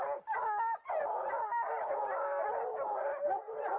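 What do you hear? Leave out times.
A pack of dogs barking and howling without pause, many voices overlapping into one dense din.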